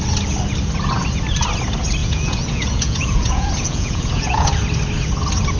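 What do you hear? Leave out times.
Birds calling and chirping, many short calls overlapping throughout.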